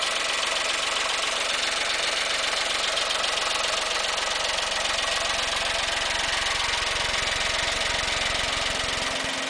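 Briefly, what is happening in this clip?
Toyota Roomy Custom G-T's 1KR three-cylinder engine running at idle.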